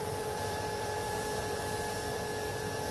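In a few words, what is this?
machine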